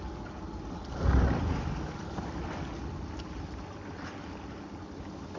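Small fishing boat at sea: a steady low rumble with wind on the microphone and the sea around the hull, swelling briefly about a second in.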